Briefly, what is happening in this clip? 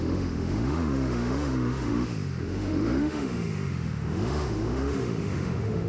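Motorcycle engine running hard, its pitch rising and falling over and over as the throttle is opened and closed.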